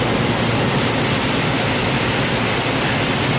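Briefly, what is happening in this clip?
Steady, loud noise of lithium battery recycling machinery running: an even hiss with a faint low hum beneath, unchanging throughout.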